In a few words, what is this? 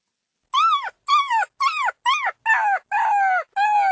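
puppy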